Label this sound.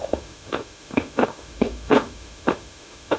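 chalk crunching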